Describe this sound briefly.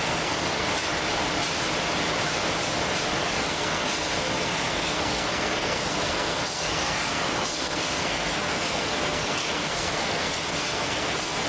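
Facial tissue production line machinery running: a steady, dense mechanical din with a faint hum and a few light ticks.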